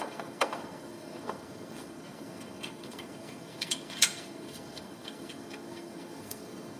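Stainless steel exhaust pipes and flanges clinking and knocking as they are fitted together by hand: a few sharp metal clinks, the loudest right at the start and about four seconds in, over a faint steady hum.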